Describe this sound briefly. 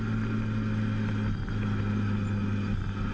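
Engine of a moving road vehicle running steadily at cruising speed, under wind and road noise.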